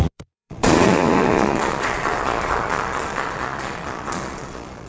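A hand-held confetti cannon goes off with a sudden bang about a second in. A crackly, rustling noise follows and slowly fades.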